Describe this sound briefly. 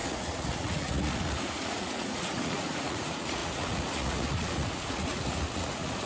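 Water and live trout pouring out of a corrugated discharge hose into a pond: a steady rushing splash, the sound of fish being stocked from a transport tank. Wind buffets the microphone in low gusts now and then.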